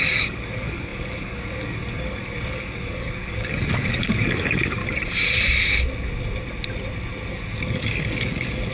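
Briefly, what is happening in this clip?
A diver breathing underwater through a regulator.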